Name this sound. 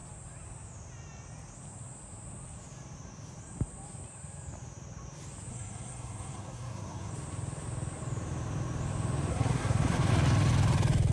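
motorbike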